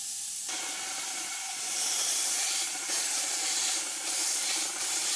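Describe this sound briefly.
7¼-inch gauge live-steam locomotive hissing steam.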